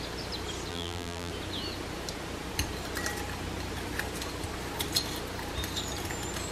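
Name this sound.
birds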